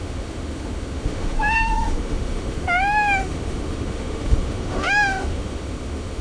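A cat meowing three times, each meow about half a second long with a rise and fall in pitch, a second or two apart, over a steady low hum.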